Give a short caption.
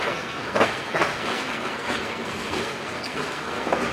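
Freight train tank cars rolling past on steel rails: a steady rumble of wheels on the rail, with clicks as the wheelsets cross rail joints, several coming in quick pairs.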